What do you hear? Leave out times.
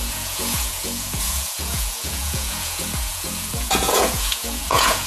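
Vegetable and paneer filling sizzling in a frying pan while a slotted steel spatula stirs it, scraping and knocking against the pan now and then.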